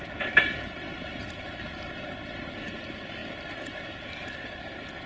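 A train running in the distance: a faint, steady rumble and hiss, with one sharp clank about half a second in.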